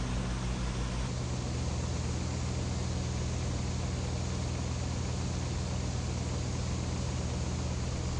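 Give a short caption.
Tractor engine running a PTO-driven grain auger while soybeans pour from a tandem truck into its hopper, a steady engine hum under a dense rushing hiss.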